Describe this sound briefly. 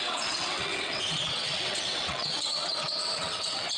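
Basketball game sound in a gym: a basketball bouncing on the hardwood court amid players' and spectators' voices, echoing in the large hall.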